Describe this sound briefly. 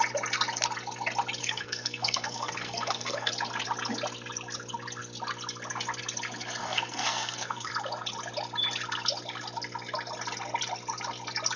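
Water trickling and splashing steadily, like a small water feature running, over a steady low hum.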